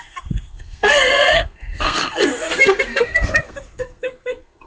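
A girl gagging and retching on a mouthful of dry ground cinnamon, with a loud throaty retch about a second in and more broken choking sounds after it.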